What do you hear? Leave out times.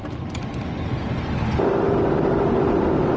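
A few sharp clicks and knocks as a pickup's diesel fuel cap is handled, over a rumble.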